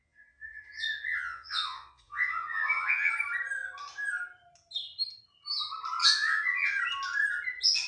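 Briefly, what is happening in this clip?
White-rumped shama singing in bursts of varied whistled phrases and fast chattering notes, with short pauses between bursts.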